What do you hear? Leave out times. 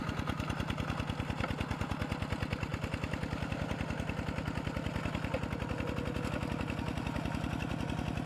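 Kubota RT120 walking tractor's single-cylinder diesel engine chugging steadily under load, with a rapid, even beat of firing pulses, as its cage wheels drag a levelling board through flooded rice-field mud.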